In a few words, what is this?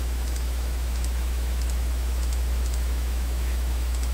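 computer mouse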